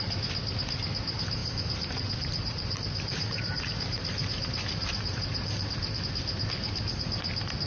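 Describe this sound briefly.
Insects droning steadily at a high, even pitch.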